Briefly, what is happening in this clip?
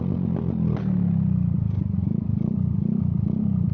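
Yamaha Mio Soulty scooter engine running and being revved, with sharp cracks from the exhaust scattered through: rapid backfire set off by an interrupter relay cutting the ignition.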